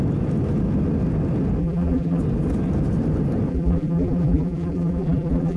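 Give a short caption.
Steady, loud cabin rumble of an Airbus A320 moving along the ground with its engines running, with a faint steady whine above it.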